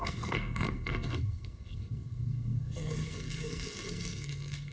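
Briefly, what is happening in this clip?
Plastic cap of a small bottle opened with a quick run of crackling clicks.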